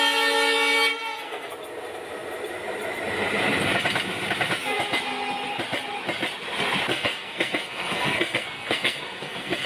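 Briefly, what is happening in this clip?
Two loud horn blasts from an approaching Alco-based WDM-3D diesel locomotive.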